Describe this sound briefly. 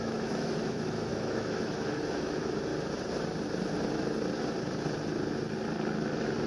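A DRF air-rescue helicopter's turbine and rotor running steadily and loudly during its landing.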